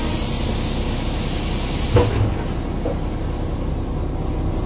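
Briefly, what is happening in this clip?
Bus engine running at a steady low rumble, heard from inside the cabin.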